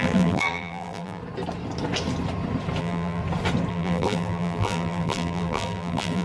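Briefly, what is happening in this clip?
A pot of ramen cooking water poured out through a metal strainer into a stainless steel sink.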